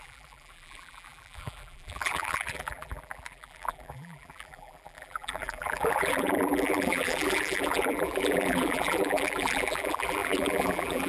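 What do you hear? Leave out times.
Water rushing and gurgling around an underwater camera as a diver on a boat-towed tow board is pulled through the sea. It starts quieter.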